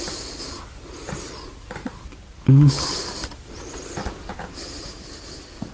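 Thick toast bread being torn into small pieces by hand: three short tearing rustles, a couple of seconds apart. A brief vocal sound comes about two and a half seconds in.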